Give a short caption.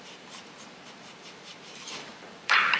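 Paintbrush scrubbing paint around in a well of a plastic palette, a faint scratchy rubbing.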